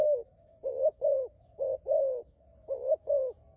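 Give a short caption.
Spotted dove cooing: phrases of short low coos repeated over and over, each phrase a few notes long, with brief pauses between phrases.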